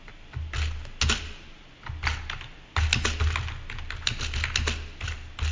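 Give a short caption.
Typing on a computer keyboard.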